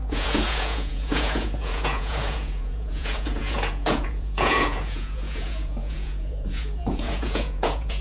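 Bazlama flatbread being turned over by hand on a hot electric pan, with two sharp slaps about three and a half and four and a half seconds in and lighter knocks of kitchen handling around them.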